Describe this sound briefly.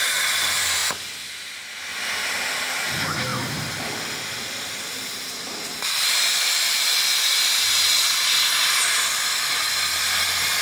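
CNC plasma cutting torch cutting 12 mm steel plate: a loud, steady hiss of the plasma arc and its gas jet.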